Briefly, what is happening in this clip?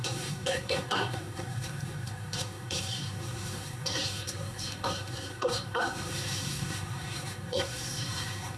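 Wooden spoon stirring and scraping toasting breadcrumbs and sugar in lard around a stainless steel pot, with irregular knocks and scrapes against the metal.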